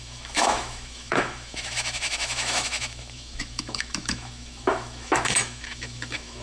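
Kitchen utensil clatter: a fork clinking and scraping in a small plastic bowl of egg-and-milk wash, with sharp knocks of things set down on the counter. The loudest knock comes just under one and a half seconds in.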